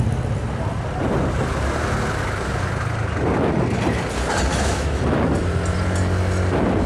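Small motorcycle engine running at a steady low hum while riding along a street, with brief gusts of wind noise on the microphone every second or so.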